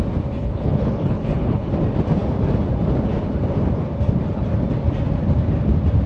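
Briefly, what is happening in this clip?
Passenger ferry's engine running steadily under way, a continuous low rumble with a steady hum above it.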